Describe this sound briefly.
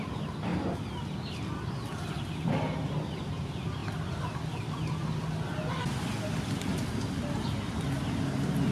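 Chickens clucking in the yard, with small birds chirping.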